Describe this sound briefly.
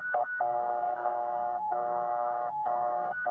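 Steady telephone dial tone from a C*NET gateway over a satellite phone call, broken a few times by short single keypad beeps.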